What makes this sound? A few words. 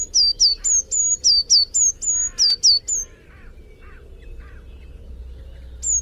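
bird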